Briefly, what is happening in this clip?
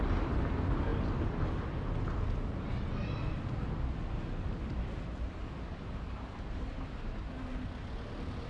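Outdoor town-street ambience picked up by a walking action camera.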